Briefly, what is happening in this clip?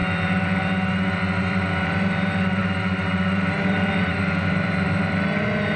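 Drone's electric motors and propellers running steadily in flight, heard close up from the camera it carries: a loud, even whine of several pitches that drift slightly up and down as the motors adjust speed.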